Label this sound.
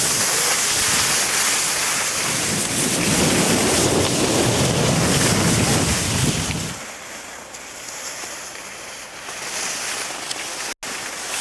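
wind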